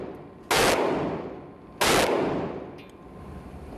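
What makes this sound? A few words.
pistol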